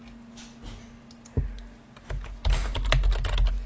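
Typing on a computer keyboard: a few scattered keystrokes, then a quick run of key clicks over the last second and a half or so.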